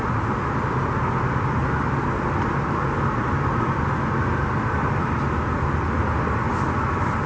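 Steady low outdoor background rumble, with footsteps on a concrete sidewalk coming closer: faint regular steps about every half second, starting near the end and growing louder.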